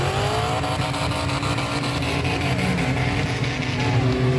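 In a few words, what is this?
truck engine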